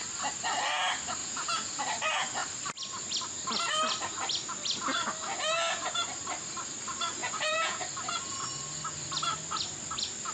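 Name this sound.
chicken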